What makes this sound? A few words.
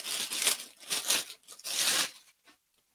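packaging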